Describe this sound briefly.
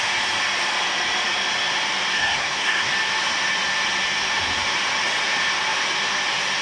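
A steady, unbroken mechanical whir with a strong hiss, like a machine or blower running continuously.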